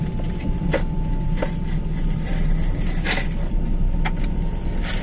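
Passenger train coach running along the track, heard from inside the carriage: a steady low rumble with sharp clicks from the wheels on the rails, roughly one a second.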